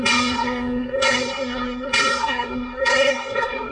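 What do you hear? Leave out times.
Large church bell of about 330 kg, tuned to b¹ and cast by Karol Schwabe of Biała in the 1920s, swung and ringing alone.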